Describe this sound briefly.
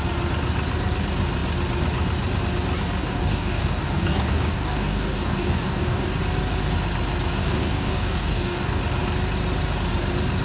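Deutz-Fahr tractor's diesel engine running steadily under way on a rough dirt track, heard from the driver's seat.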